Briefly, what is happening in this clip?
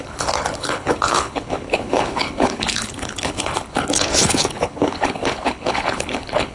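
Biting and chewing of Goobne's sauce-coated Mala Volcano roasted chicken wings and drumsticks: irregular crunches that come thick and fast.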